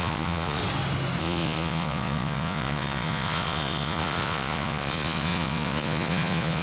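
Motorcycles riding past one after another at steady motorway speed, their engines running with a steady low drone, over general traffic noise.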